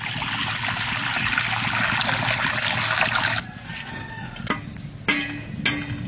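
Water poured in a steady stream into an aluminium kadhai, splashing loudly, stopping abruptly about three and a half seconds in. Then four light clicks with a short metallic ring as eggs are handled in a steel bowl of water.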